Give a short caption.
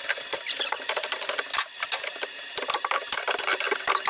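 Rapid, sped-up clatter and crackle of old subfloor boards being pried up and broken out from between the floor joists.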